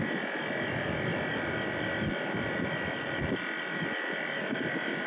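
Split air conditioner outdoor unit's compressor running during pump-down with its suction side pulled into vacuum. It is a steady hum with irregular low knocks underneath. This characteristic sound shows the refrigerant has been pumped into the outdoor unit and the service ports should be closed fully.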